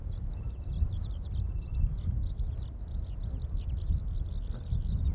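Eurasian skylark singing: a continuous stream of rapid, high warbling and trilling notes without pause, over a steady low rumble.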